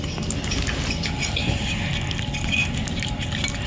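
Purple glitter slime being worked in a bowl: faint, irregular sticky clicks and small squelches.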